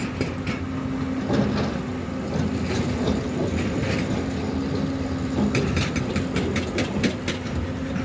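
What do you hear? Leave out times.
Diesel engines of a Hyundai crawler excavator and a loaded dump truck running steadily, with frequent knocks and clatter over the engine sound.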